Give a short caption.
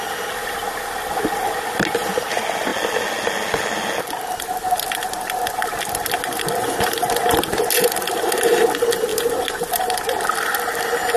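Underwater ambience as picked up by a camera below the surface: a steady hum with scattered sharp clicks and crackles.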